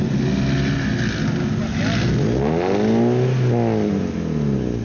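Car engine idling, then revved once about two and a half seconds in, the pitch climbing and dropping back to idle.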